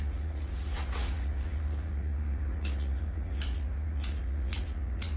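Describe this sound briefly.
Grooming scissors snipping through a dog's coat: about twenty crisp snips at an irregular pace, some in quick runs of two or three.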